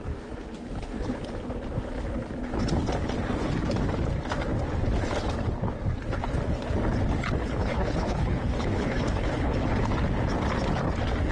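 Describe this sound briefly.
Wind buffeting the action-camera microphone and tyres rumbling over a dirt forest trail as a Husqvarna MC5 electric mountain bike is ridden along, with scattered knocks and rattles from the bike over bumps.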